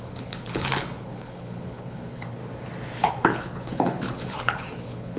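Scattered light taps and clicks of small objects being handled, about six short knocks, most of them in the second half, over a faint steady hum.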